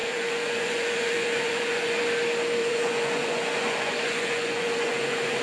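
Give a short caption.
Kärcher KNT 4 wet/dry shop vacuum running steadily, its floor nozzle being pushed over a shag rug: a continuous rushing noise with a steady whine.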